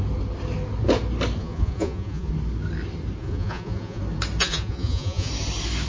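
Sharp plastic clicks and taps from handling a JVC Victor Clavia boombox: its buttons pressed and a USB Bluetooth dongle pulled from its front port as the unit is switched off. Scattered single clicks, the loudest about half a second in, then a quick run of three about four seconds in, over a low hum, with a soft hiss near the end.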